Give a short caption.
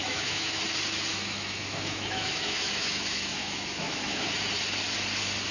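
Vertical form-fill-seal packing machine with its counting feeder running steadily while bagging screws and small metal hardware: continuous mechanical clatter and hiss over a low hum.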